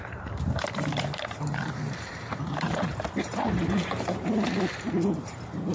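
Two dogs wrestling in play, with short, low vocal sounds repeated throughout and scuffling in dry grass and leaves.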